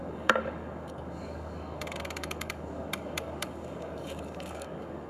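Hands handling a cardboard box and the light model-airplane parts inside it. There is one sharp click about half a second in, then a quick run of small clicks about two seconds in and a few more a second later, over a steady low hum.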